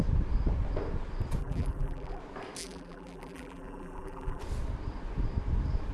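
Low rumbling handling noise from a handheld camera moving through a room, with footsteps, strongest at the start and again near the end; a sharp knock about three seconds in.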